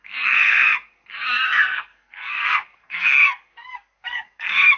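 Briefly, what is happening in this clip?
Cattle mooing.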